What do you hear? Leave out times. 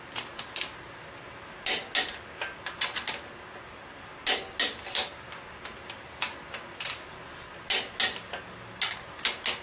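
Click-type torque wrench on cylinder head bolts being taken to the final 80 ft-lb torque setting.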